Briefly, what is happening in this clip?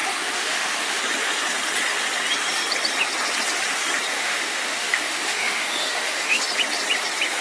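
Steady splash and trickle of water falling in thin streams from a mossy sandstone overhang and running down a small forest brook. Short bird chirps come in now and then.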